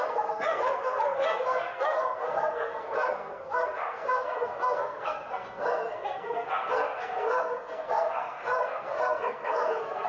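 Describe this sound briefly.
Many dogs barking and yipping at once, a continuous chorus of overlapping barks with no pause.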